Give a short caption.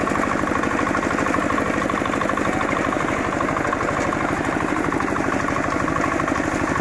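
Walk-behind power reaper's small engine running steadily under load as it cuts standing rice, with a rapid, even firing beat.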